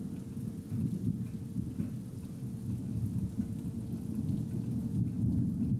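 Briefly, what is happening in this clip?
A long peal of thunder: a sudden crackling onset.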